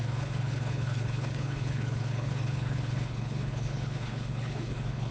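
An engine running steadily with a low, even hum; its note shifts slightly about three seconds in.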